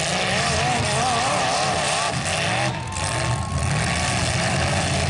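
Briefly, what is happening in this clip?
Engines of full-size demolition derby cars running and revving together, loud and continuous.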